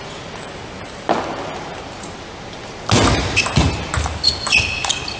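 Table tennis rally: the ball clicks sharply off paddles and table, loudest about three seconds in, with a few high squeaks near the end.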